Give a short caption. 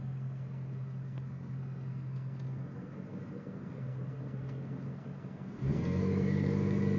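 Small tiller-steered outboard motor idling steadily.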